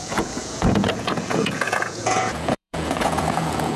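Skateboard clacking and rattling on a skatepark quarter pipe: a quick run of sharp clacks and knocks, loudest about a second in. Near the end of the third second the sound cuts out abruptly and a steady low hum takes over.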